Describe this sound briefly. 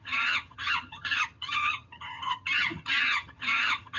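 Monkey calls.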